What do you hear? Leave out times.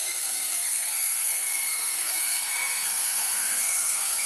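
Handheld electric power tool with a sanding disc running steadily against pine wood: a constant high motor whine over an even abrasive hiss, with no break.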